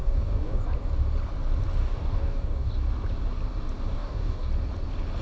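Wind rumbling on the microphone, with the faint steady drone of a distant motorboat engine.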